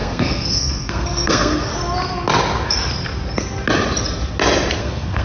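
Rally of sharp racket hits, five in all, irregularly about a second apart. Between them come short high squeaks of shoes on the court floor.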